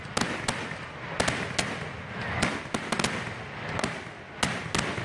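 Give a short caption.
Fireworks display: aerial shells and comets going off in quick succession, dozens of sharp bangs and crackles over a continuous rush of noise.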